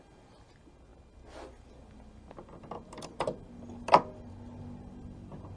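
Scattered sharp clicks and knocks of plastic engine parts and a screwdriver being handled on a small Briggs & Stratton mower engine during reassembly, the loudest just after three and a half seconds in. A faint steady hum runs underneath from about one and a half seconds in.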